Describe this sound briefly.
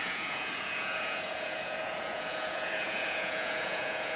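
Hand-held hair dryer running steadily: a rush of blown air with a steady whine from its fan motor.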